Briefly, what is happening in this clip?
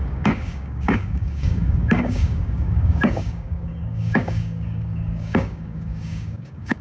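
Large kitchen knife chopping through a raw pig's head into a thick wooden chopping block.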